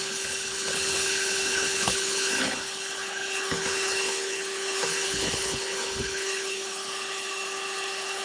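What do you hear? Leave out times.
Holife handheld cordless vacuum cleaner (90 W motor) running with a steady motor tone over the rush of air as it sucks up wood chips, ash and small sticks.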